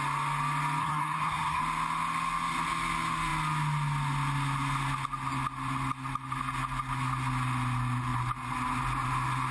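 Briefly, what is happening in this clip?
Sports racer's engine heard from onboard at track speed.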